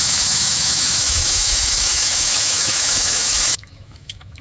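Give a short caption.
Pine cones burning in a campfire: a steady hiss with scattered crackling pops.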